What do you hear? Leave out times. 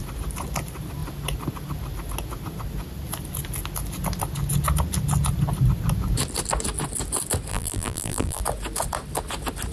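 Silkie guinea pig chewing a crisp lettuce leaf.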